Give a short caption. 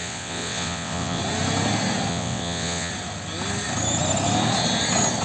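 Diesel tractor engine working, its speed rising and falling again and again as the tractor moves over rough ground.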